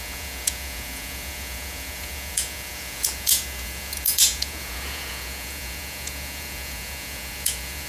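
Sharp metallic clicks from the exposed lockwork of a Rossi Model 69 .32 Long revolver as the hammer is cocked and the hand turns the cylinder. There are about ten clicks at uneven intervals, some in quick pairs, with quiet between them.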